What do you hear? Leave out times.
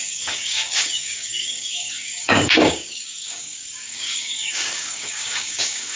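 Pool balls knocking: a cue striking the ball and hard balls colliding on the table, a few sharp knocks spread out.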